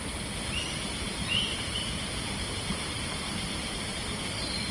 華龍巷, 魚池鄉五城村 - Cicadas cry and Bird sounds
In the woods, Cicadas cry, Bird sounds
Zoom H2n MS+XY
5 May 2016, 15:05